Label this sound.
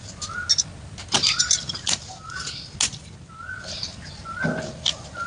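fish scaling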